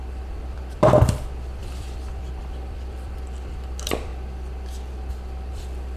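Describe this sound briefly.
Trading cards and their box being handled on a table.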